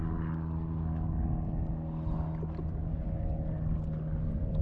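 An engine running steadily at a constant pitch, a low hum that holds throughout.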